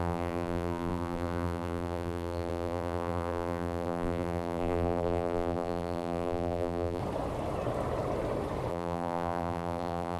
Culver Brook Exeter UK - Culver Brook and Helicopter
This recording was made using a Zoom H4N. The recorder was positioned on the footbridge near the weir. The nature sounds were overlaid by a military helicopter passing overhead. This recording is part of a series of recordings that will be taken across the landscape, Devon Wildland, to highlight the soundscape that wildlife experience and highlight any potential soundscape barriers that may effect connectivity for wildlife.